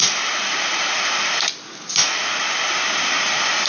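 S.T. Dupont Maxijet jet lighter fired twice: each press gives a sharp click of the piezo igniter followed by a steady high hiss of butane for about a second and a half, ending with a small click as the button is released.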